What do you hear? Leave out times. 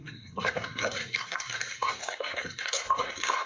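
Wooden pestle and spoon working wet salad ingredients in a clay mortar. Two single knocks come first.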